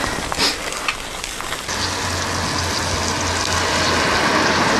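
Oysters sizzling on a charcoal grill: a light crackling hiss with a few small clicks, turning into a steadier, even hiss about two seconds in.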